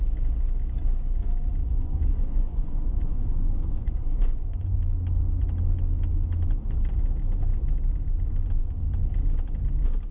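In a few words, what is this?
vehicle interior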